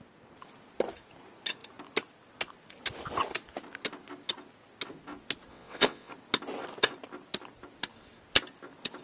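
Hand tool chipping at ice packed around a van's wheel: sharp, irregular clicking knocks, a few strikes a second, some much louder than others.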